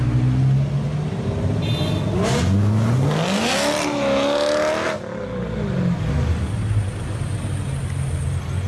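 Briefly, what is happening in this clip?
Sports car engines running as the cars pull away.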